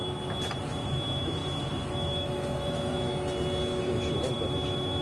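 Ship's engine-room machinery running steadily and loud: a dense low diesel drone overlaid with constant whining tones at several pitches, one of them high and piercing.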